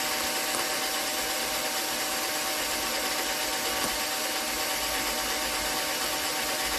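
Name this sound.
power tool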